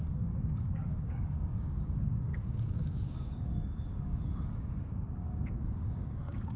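Lakeshore outdoor ambience: a steady low rumble with faint, scattered bird chirps and a few light clicks.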